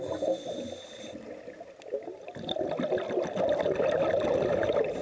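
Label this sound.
scuba regulator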